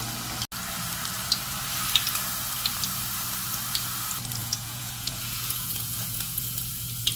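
Churro-batter-wrapped sausages deep-frying in hot oil: a faint, steady sizzle with scattered small pops and crackles.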